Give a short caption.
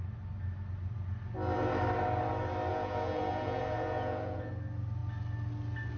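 Diesel freight locomotive's multi-chime air horn sounding two blasts.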